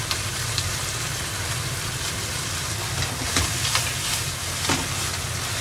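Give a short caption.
Firm tofu cubes sizzling steadily in oil in a nonstick frying pan, with a few sharp clicks of tongs as the pieces are turned over to brown the other side.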